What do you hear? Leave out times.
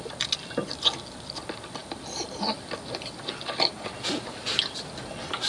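Scattered light clicks and knocks at irregular intervals.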